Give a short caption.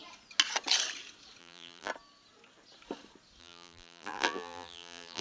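Kitchen utensils knocking and clattering: a handful of sharp strikes at uneven intervals, the later ones leaving a short metallic ring.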